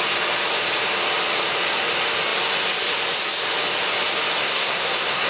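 AirHood portable range hood's fan running steadily on its highest setting (3), an insanely loud rush of air. About two seconds in, the sizzle of a steak laid into hot olive oil in a stainless pan joins it.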